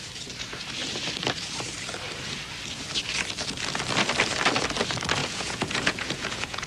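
Paper crinkling and rustling close by as a letter is taken from its envelope and unfolded: an irregular crackle that builds and is busiest in the second half.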